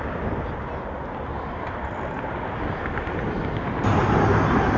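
Steady outdoor background noise of road traffic. About four seconds in it grows louder and a low steady hum joins it.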